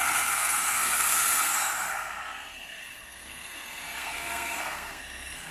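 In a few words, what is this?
steam locomotive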